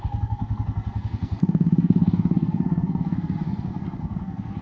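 Single-cylinder motorcycle engine running at low revs, its separate firing beats clearly heard. About one and a half seconds in the throttle opens and it gets louder.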